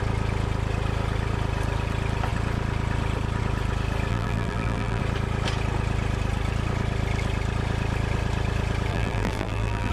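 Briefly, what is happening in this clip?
Kubota L2501 compact tractor's three-cylinder diesel engine running steadily as the tractor drives.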